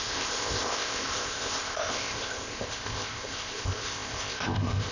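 Food sizzling in a frying pan on a gas stove while wooden spoons and spatulas stir and scrape in the pans. There is a sharp knock about two seconds in and a few more knocks near the end.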